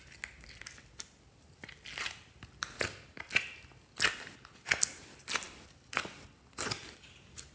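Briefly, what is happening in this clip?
Purple slime being pulled out of a plastic mould and kneaded by hand: irregular sticky crackles and pops.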